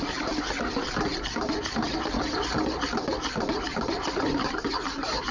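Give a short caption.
Light clinks and taps of kitchen utensils against bowls and a wok.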